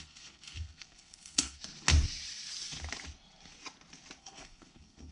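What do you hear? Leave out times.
A white plastic mailer package being cut and torn open with a serrated knife: irregular crinkling, rustling and ripping of the wrapping. Several dull knocks of the package against the tabletop come in between.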